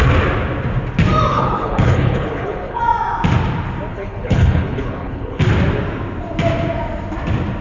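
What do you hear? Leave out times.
Basketball bouncing repeatedly on a hardwood gym floor.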